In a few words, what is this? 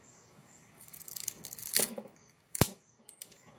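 pliers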